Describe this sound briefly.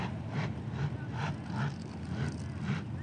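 Blown big-block 540 V8 running on alcohol with a 14-71 supercharger, revving hard.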